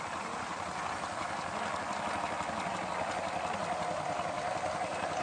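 Miniature steam traction engine running as it drives past, with a fast, steady beat from its exhaust that grows a little louder.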